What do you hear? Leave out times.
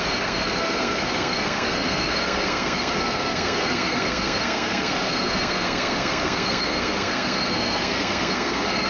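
Steady, loud machine-room drone of an air-conditioning chiller plant, with a steady high whine over it.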